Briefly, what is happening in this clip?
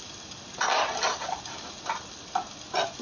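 Metal cutlery clinking and clattering in a kitchen drawer's plastic cutlery tray as it is rummaged through.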